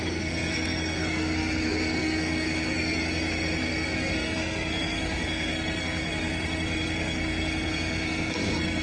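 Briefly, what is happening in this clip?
Tow truck engine running steadily.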